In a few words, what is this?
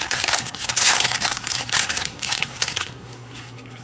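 card pack wrapper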